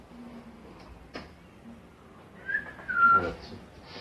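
A short high whistle-like sound about two-thirds of the way in: two brief notes, the second a little lower and steadier than the first.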